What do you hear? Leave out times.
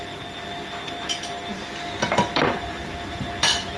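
A few sharp knocks and clicks.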